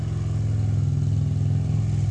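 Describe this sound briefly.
Harley-Davidson touring motorcycle's V-twin engine running at low speed through tight cone turns. The engine note holds steady and dips briefly a few times as the throttle eases off.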